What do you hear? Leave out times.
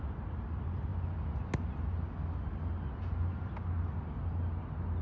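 Golf wedge striking balls off range turf.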